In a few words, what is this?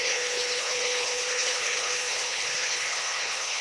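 electric drill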